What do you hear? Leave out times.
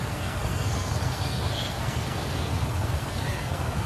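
Hilltop ambience: wild birds chirping here and there over a steady low rumble.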